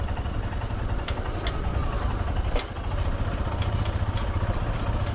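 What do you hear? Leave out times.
Royal Enfield Himalayan's single-cylinder engine running steadily at low road speed, the throttle easing and picking up a little.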